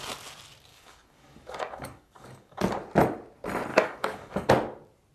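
Handling noise from a hard plastic tool case: a short plastic-bag rustle at the start, then about five knocks and clunks over the next few seconds as items are moved in the case and set down on the table.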